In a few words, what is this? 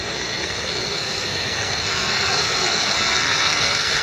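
ambient noise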